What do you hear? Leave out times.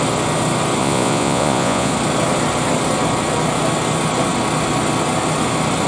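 Steady drone of fire engines running at the scene.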